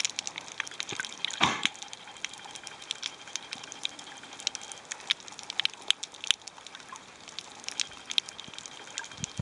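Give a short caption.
Underwater coral-reef crackle: a dense, irregular patter of sharp clicks of the kind snapping shrimp make.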